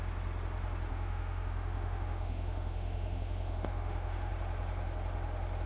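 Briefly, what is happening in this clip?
A 2020 Chevrolet Corvette Stingray's mid-mounted 6.2-litre LT2 V8 idling steadily.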